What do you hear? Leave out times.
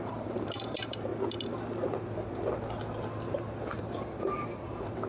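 Close-miked eating of a fried samosa: irregular crisp crunches of the pastry crust between bites and wet chewing.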